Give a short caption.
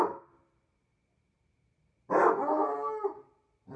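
Basset hound baying.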